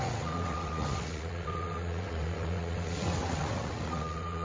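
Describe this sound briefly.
Caterpillar compact track loader with a forestry mulcher, its diesel engine running steadily as it manoeuvres. Its reverse alarm beeps in about six short runs of repeated beeps whenever it backs up.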